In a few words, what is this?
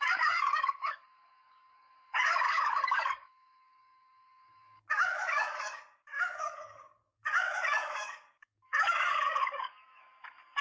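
turkey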